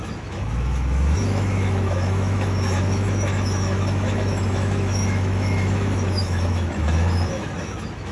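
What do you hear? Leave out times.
Heavy diesel engine of earthmoving machinery running under changing load, its deep note stepping up and down in pitch.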